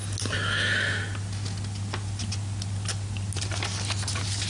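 Sheets of paper being handled and laid on a desk, giving faint rustles and a string of small clicks, over a steady low mains hum.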